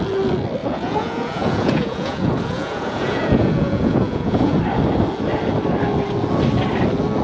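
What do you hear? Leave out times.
Sur-Ron electric dirt bike being ridden, its motor whine rising and falling with speed under heavy wind noise on the microphone.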